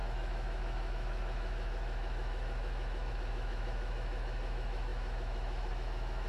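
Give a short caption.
MTZ-2022.3 tractor's D-260.4S2 six-cylinder turbodiesel idling steadily, freshly rebuilt and running in on its first run after repair.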